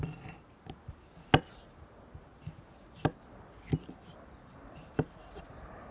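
Chef's knife cutting up plums: a string of faint, irregularly spaced knife knocks, about nine, the loudest a little under one and a half seconds in.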